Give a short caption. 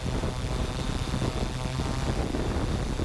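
Yuneec Typhoon G quadcopter's four electric motors and propellers purring steadily, heard close up from the GoPro it carries. The pitch wavers slightly as it manoeuvres in flight.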